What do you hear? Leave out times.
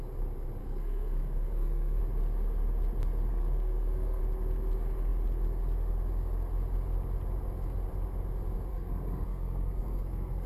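Car driving on a paved road.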